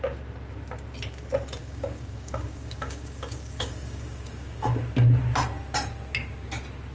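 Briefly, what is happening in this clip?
Cumin seeds crackling and popping in hot oil as they are tempered with dried red chillies.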